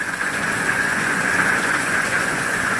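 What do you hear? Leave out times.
Heavy rain mixed with hail pelting the ground and surfaces, a dense steady hiss of impacts.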